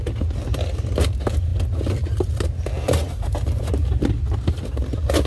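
Cardboard toy box being pulled open by hand: tape and flaps tearing and crinkling, with two sharp snaps about two seconds apart.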